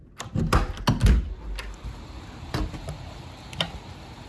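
A door opening: a few knocks and thumps of the handle and latch. Then, from about two seconds in, the steady hiss of rain outside, with a couple of sharp clicks.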